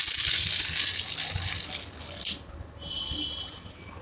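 A spiral chain of small wooden dominoes toppling one after another on a marble floor: a fast, continuous clatter for about two seconds, then one last sharp click.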